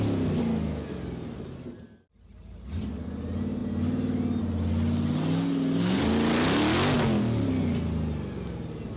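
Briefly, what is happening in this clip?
Engines of modified off-road 4x4s revving hard and unevenly under load as they claw up out of a deep dirt trench, with the tyres spinning in the mud.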